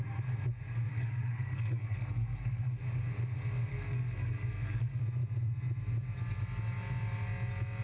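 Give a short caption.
Kia Picanto race car at full racing pace, its engine repeatedly climbing in pitch under acceleration and dropping back at gear changes and lifts, over a loud steady drone.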